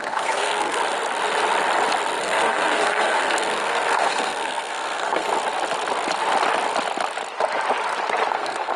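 SCOTT Addict Gravel 10 gravel bike rolling over a dirt and gravel road: a steady rush of tyre noise with scattered clicks and rattles from the bike.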